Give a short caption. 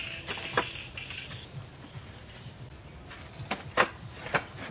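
Several sharp clacks and knocks as roof tiles are pressed into place and a bamboo pole is laid on a small log dog house's tiled roof, over steady high-pitched insect trilling, likely crickets.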